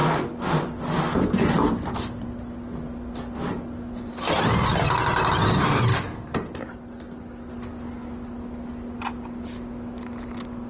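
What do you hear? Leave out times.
Cordless drill-driver running screws into sheet-metal stovepipe in three bursts.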